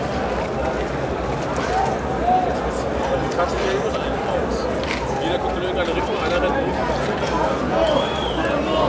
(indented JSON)
{
  "title": "berlin, skalitzer straße: 1st may soundwalk (4) - the city, the country & me: 1st may soundwalk (4)",
  "date": "2011-05-01 23:40:00",
  "description": "1st may soundwalk with udo noll\nthe city, the country & me: may 1, 2011",
  "latitude": "52.50",
  "longitude": "13.42",
  "altitude": "39",
  "timezone": "Europe/Berlin"
}